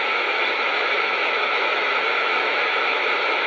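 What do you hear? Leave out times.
CB radio receiver hissing with steady static: open band noise with no station coming through.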